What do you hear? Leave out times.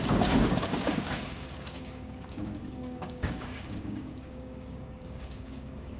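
A scrapyard grab crushing the cab of a Ford Transit pick-up.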